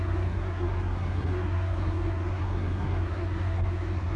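Caltrain commuter train's steady drone: a low rumble with one steady hum tone above it, and a single small knock near the end.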